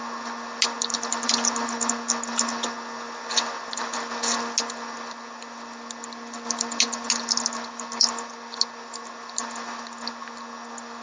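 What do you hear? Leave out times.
Close-miked mouth sounds of someone eating roast chicken: moist smacks and sharp chewing clicks coming in irregular clusters with short pauses.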